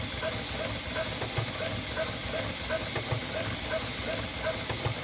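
Flatbed cutting plotter working, its knife head tracing cuts across a sheet: a steady airy hiss with short, regular chirps about three times a second.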